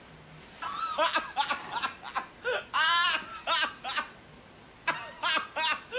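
A person laughing in high-pitched, wavering squeals and short bursts, starting about half a second in.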